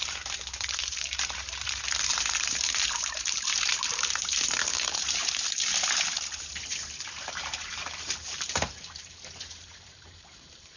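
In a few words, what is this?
hose water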